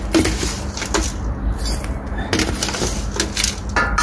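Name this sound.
bucket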